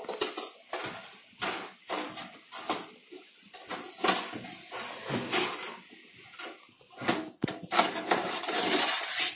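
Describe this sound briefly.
Repeated metal clinking, scraping and rattling as the wire-mesh rotisserie basket of a Kalite Q10 air fryer oven is handled on its spit, with irregular sharp clicks and brief ringing.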